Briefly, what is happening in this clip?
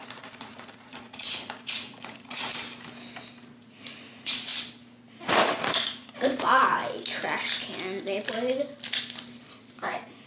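Beyblade spinning tops clicking and clattering against each other and the plastic stadium, many short sharp knocks at uneven spacing, with a child talking and murmuring at times.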